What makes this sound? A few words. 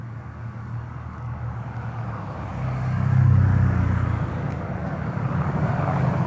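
vehicle engine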